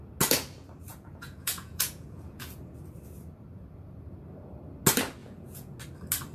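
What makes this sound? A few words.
BB pistol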